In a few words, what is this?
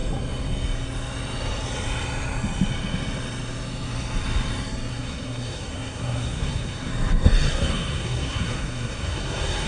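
brush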